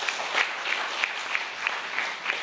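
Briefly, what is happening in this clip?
A small audience applauding, many hands clapping.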